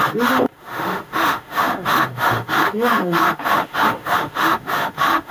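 Handsaw cutting through a timber beam in steady back-and-forth strokes, about two and a half a second, with a short break about half a second in.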